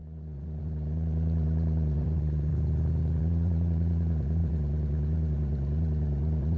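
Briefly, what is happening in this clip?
BMW E90 M3's S65 V8 engine running at a raised, steady idle of about 1,000 rpm during its automatic cold-start warm-up program, with the catalytic converter being heated.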